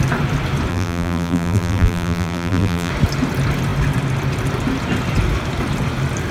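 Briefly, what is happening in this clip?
Steady outdoor background noise of low rumble and faint hum with a water-like wash.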